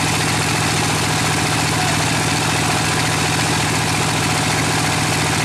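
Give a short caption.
Single-cylinder stationary diesel engine running steadily, the engine that powers the sawmill's band saw.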